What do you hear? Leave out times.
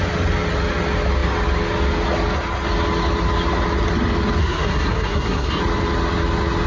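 Datsun hatchback's small petrol engine running at low speed as the car creeps through a tight course.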